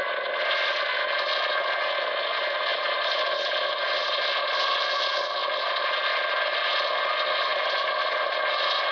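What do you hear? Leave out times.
Small drone's electric motors and propellers whining steadily: several steady tones over a hiss, with no break.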